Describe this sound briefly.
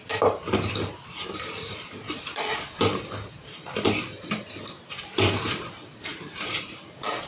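Hand kneading crumbly rice-flour dough in a stainless steel bowl.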